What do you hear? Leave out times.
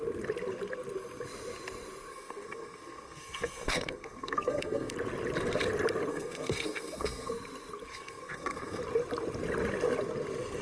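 Scuba divers' regulators heard underwater.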